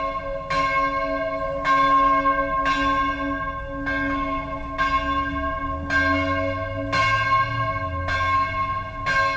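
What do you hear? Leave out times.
A swinging bronze church bell, the sixth bell of a six-bell peal, rung alone.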